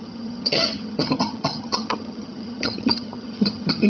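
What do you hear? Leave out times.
A man's stifled, breathy laughter with scattered sharp clicks, over a steady hum from a webcam microphone.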